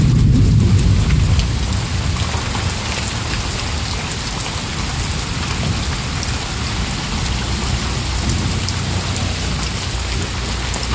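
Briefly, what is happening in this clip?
Steady rain falling on trees and plants, with scattered individual drops ticking.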